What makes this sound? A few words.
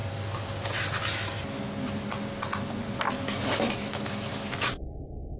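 book pages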